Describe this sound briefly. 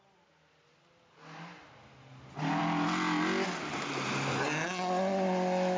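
Three rally cars, one after another, driving hard past on a gravel stage: engines held at high revs with pitch dips at gear changes and lifts, over a hiss of tyres on loose gravel. Each pass is cut off suddenly.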